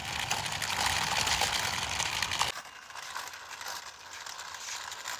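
Small plastic wheels of a toy auto rickshaw rolling by hand along a rough concrete wall top, making a dense gritty rattle. It is louder for about the first two and a half seconds, then softer.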